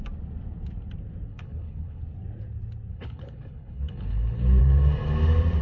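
Tour bus engine running low and steady with a few light rattles and clicks, then accelerating from about four seconds in, its rumble growing louder and rising in pitch.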